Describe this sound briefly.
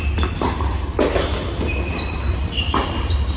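Tennis rally on an indoor hard court.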